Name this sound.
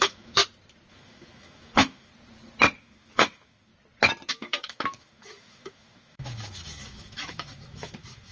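knocking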